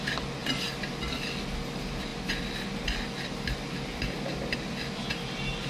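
Light, irregular clicks and taps of fingers and a ring against a plate as hands roll a graham ball in crushed graham crumbs, over a faint steady hum.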